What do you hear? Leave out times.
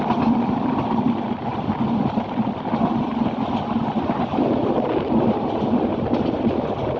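A moving train heard from on board: the steady rumble and rattle of the carriage running along the track at speed.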